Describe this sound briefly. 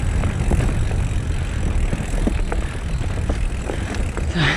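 Mountain bike descending a dirt forest trail at speed: tyres rumbling over the dirt, wind buffeting the camera's microphone, and the bike clattering over bumps with many short clicks and rattles.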